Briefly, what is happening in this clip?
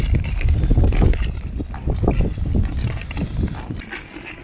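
Long-blade tour skates scraping and gliding over thin snow on lake ice, with pole tips striking the ice in irregular knocks, under a heavy low rumble of wind on the microphone.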